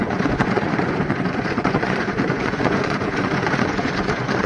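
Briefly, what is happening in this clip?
Small wooden dog cart rolling on asphalt behind a trotting dog: a steady, rattling rumble from its wheels.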